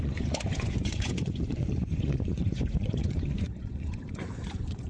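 Wind rumbling on the microphone over water splashing and sloshing as a man wades and ducks under in chest-deep river water.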